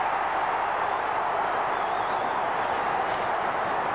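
Large football crowd cheering and applauding after a goal, a steady wall of noise, with a brief wavering high tone about two seconds in.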